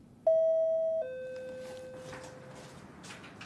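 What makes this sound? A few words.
doorbell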